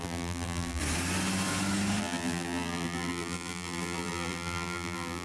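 A car engine accelerating as the sedan drives by, with tyre hiss; it swells about a second or two in and then fades as the car pulls away.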